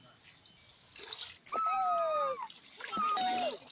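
A toddler crying out in two high-pitched wails, a long one falling slightly in pitch about halfway in and a shorter one near the end, as he is dipped into ditch water, with some water splashing.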